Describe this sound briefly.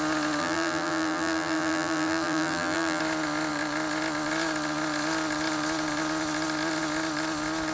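SuperTigre G51 two-stroke glow engine turning a 10x6 propeller, running steadily at high speed, about 8,800 rpm, during its break-in after a rebuild, not yet peaked.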